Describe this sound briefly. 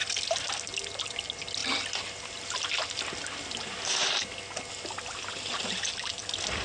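African elephants drinking at a waterhole.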